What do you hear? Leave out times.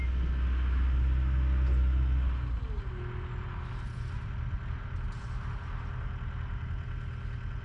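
John Deere 320D skid steer's diesel engine running as the machine works.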